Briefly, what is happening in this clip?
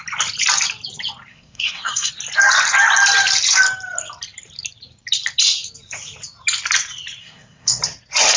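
Water splashing and trickling into a stainless steel bowl as a baby monkey is washed by hand, in irregular bursts with short pauses between.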